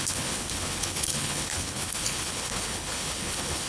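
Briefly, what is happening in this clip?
Scattered soft clicks and taps as hands handle a small ceramic dish of clear jelly slime over a glass dish and add the slime to it, with no steady sound between them.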